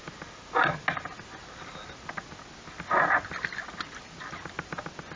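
Knocks, a rustling clatter and light clicks of fishing gear being handled on a kayak as the landing net is taken up: two sharp knocks about half a second in, a brief clatter in the middle, then scattered irregular clicking.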